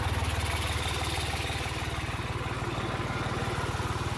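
Tractor diesel engine running steadily, driving a freshly greased, belt-driven farm machine in first gear.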